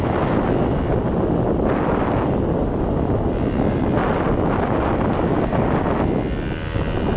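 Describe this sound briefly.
Wind rushing over a helmet-mounted camera's microphone mixed with a KTM Duke motorcycle's engine at road speed.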